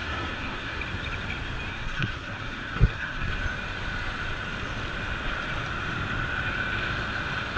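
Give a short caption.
Road traffic heard from a moving bicycle: a steady rush of passing cars and trucks mixed with riding noise, swelling a little early on.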